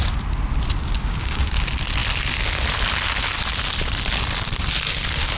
river Drava, Dvorjane - dry leaves, willow, poplar, walking